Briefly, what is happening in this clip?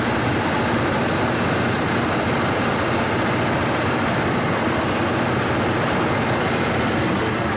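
Steady, loud rumble of a diesel train engine idling at the platform, with no change in pitch or level.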